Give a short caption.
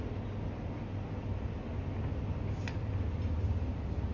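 Spanner and small metal parts clicking and clinking on a Royal Enfield Bullet's cylinder head as the manual decompressor is unscrewed.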